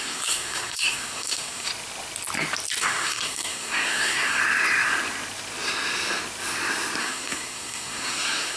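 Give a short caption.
A person biting off and chewing mouthfuls of Emmentaler cheese.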